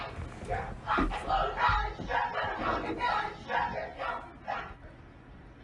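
Voices yelling and shouting in repeated bursts with no clear words, dying down about five seconds in.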